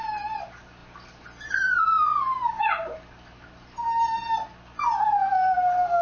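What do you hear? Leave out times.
Dogs howling.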